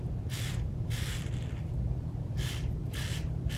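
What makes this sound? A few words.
safety razor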